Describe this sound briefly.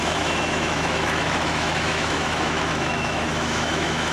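Military helicopter in flight.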